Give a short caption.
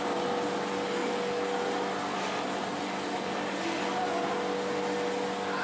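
A machine running steadily, such as a fan: an even whir and hiss with a constant hum that does not change.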